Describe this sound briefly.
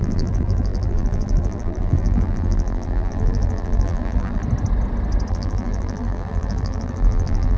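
BMW 520 (G30) engine idling with its worn belt-tensioner roller whistling hard: a high, rapidly pulsing whistle over the engine's running.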